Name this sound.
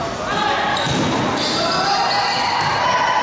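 volleyball game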